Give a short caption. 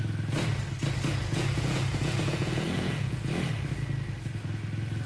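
YX 160 single-cylinder four-stroke pit-bike engine running on its first start, with the carburettor not yet tuned.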